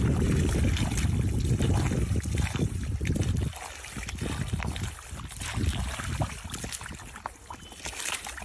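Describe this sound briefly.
Hands digging and squelching through soft mud and shallow muddy water, with scattered wet slaps and splashes.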